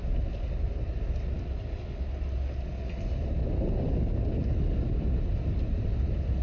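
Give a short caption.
Fishing boat's engine running with a steady low rumble, mixed with wind and sea noise on the microphone.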